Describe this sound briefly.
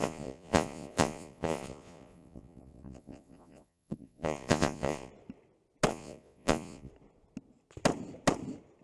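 Semi-automatic carbine fired at close range in quick strings of shots, about thirty in all, with short pauses between strings. A few faint clicks come before the first shot.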